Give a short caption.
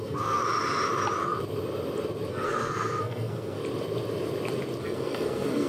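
Broth simmering with a steady bubbling in a charcoal chimney hot pot, with small clicks. Two short steady tones sound over it.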